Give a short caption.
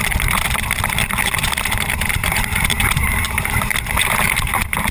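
Tamiya Bullhead electric RC monster truck heard from its onboard camera: a steady whine from its motors and gearboxes, with constant rumble and small knocks as the chassis bounces over grass and gravel. It is running on nearly flat batteries.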